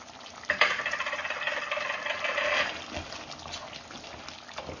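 Wooden spoon stirring a thick, reduced duck curry in a hot pan, the gravy sizzling. A hiss of sizzling starts suddenly under a second in and lasts about two seconds, then gives way to softer stirring with light clicks.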